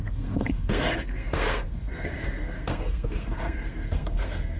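Small diamond-painting hummingbird pieces being slid across and set down on a tabletop by hand: faint scrapes and a few light taps.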